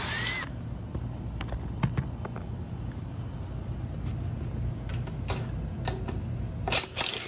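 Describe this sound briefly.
Cordless impact driver with a nut-driver bit running the screws on a package unit's sheet-metal access panel.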